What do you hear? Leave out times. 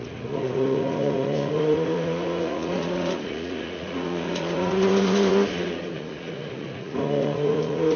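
BMW E30 318is's 1.8-litre four-cylinder engine heard from inside the cabin, accelerating and lifting off between cones.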